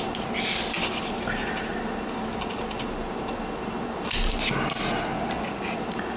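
Hand wire strippers working on 22-gauge solid-core wire: scattered small metallic clicks and handling rustles, with a sharper click and clatter about four seconds in as the insulation is stripped.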